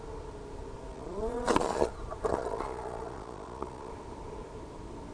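Brushless electric motor of a RiteWing Zephyr ZII flying wing whining steadily, then spooling up in pitch about a second in, followed by a loud crash into snow-covered ice and a second hit under a second later as the plane tumbles; the whine fades after the impact.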